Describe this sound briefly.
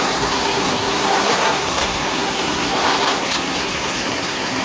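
Fast, muddy river rushing steadily over rocks in rapids, with a few brief splashes along the way.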